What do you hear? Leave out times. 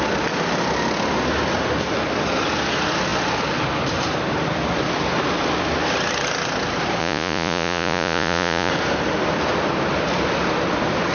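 Go-kart engine running steadily and loudly as the kart is driven at speed round an indoor track.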